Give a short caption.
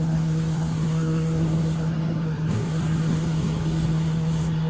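A vehicle engine running steadily at one unchanging pitch.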